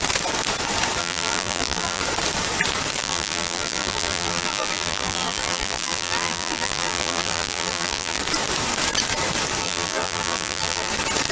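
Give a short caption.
Dry branches and twigs crackling and snapping in many sharp, irregular clicks as they are handled and trodden on, over a steady hiss of flowing river water.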